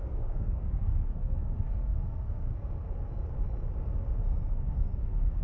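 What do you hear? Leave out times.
Steady rush of airflow over the microphone of a camera on a flying hang glider's wing, heavy and low, with a faint thin whistle running through it.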